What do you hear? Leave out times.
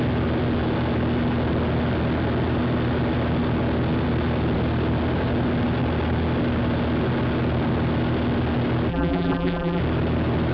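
Single-engine piston aircraft's engine and propeller running steadily at cruise power in formation flight, heard loud from the cockpit as a constant drone with rushing air noise.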